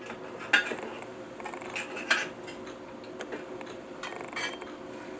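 A handful of light, irregularly spaced metal clicks and taps as the parts of a stainless steel percolator (filter basket and stem) are handled and fitted together, over a faint steady hum.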